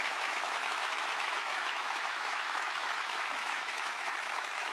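Large auditorium audience applauding steadily, a dense sustained clapping from many hands.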